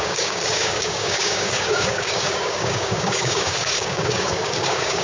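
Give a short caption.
Wind buffeting the microphone, with short gusty crackles, over water lapping around a small sailing dinghy.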